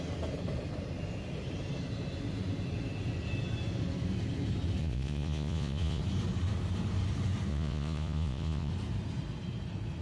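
Freight train of double-stack intermodal container well cars rolling past. Its steel wheels on the rails make a steady low rumble.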